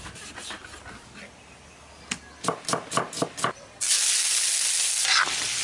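A kitchen knife chopping through pork belly onto a wooden cutting board, about six quick strokes. Then, about four seconds in, a loud, steady sizzle as cubes of pork belly fry in hot oil in a wok.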